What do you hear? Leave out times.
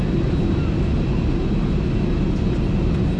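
Boeing 747-400 cabin noise in flight: a loud, steady, deep rush of airflow and engine noise that holds even throughout.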